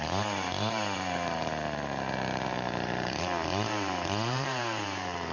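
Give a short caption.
Homelite C-5 two-stroke chainsaw cutting through a large log under load.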